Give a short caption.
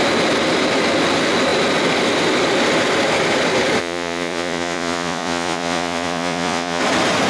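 Helicopter engine and rotor noise heard from inside the cabin in flight: a steady drone with a faint high whine running through it.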